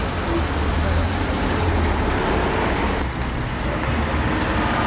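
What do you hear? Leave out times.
Deep, steady engine rumble of a Mercedes-AMG GT R's twin-turbo V8 as the car drives off.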